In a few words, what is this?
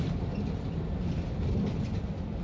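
bus engine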